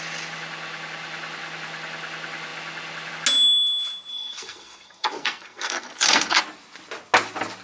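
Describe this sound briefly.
Saturn microwave oven running on high power with a steady hum.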